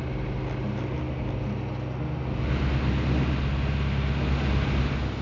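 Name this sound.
boat engine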